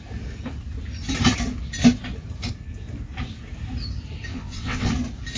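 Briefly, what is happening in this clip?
Rabbits eating fresh leafy greens: a scatter of small crisp crunching clicks from their chewing, with leaves rustling.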